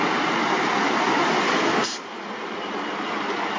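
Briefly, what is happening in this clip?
Diesel dump trucks running as their tipper beds are raised and loads of earth and rock slide out, a dense steady noise.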